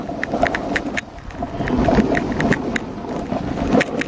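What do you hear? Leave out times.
Skis scraping and carving over packed snow on a downhill run.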